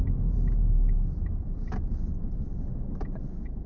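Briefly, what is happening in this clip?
Car engine and road noise heard from inside the cabin as the car pulls away and drives along.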